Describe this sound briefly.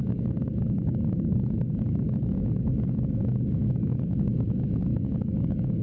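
Boeing 737-800 cabin noise during the initial climb after takeoff: the CFM56-7B engines at climb thrust, heard inside the cabin as a loud, steady, low rumble.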